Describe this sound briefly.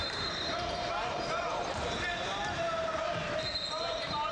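Indoor basketball game in a large gym: the ball dribbling on the hardwood court, sneakers squeaking, and players and spectators calling out, echoing in the hall.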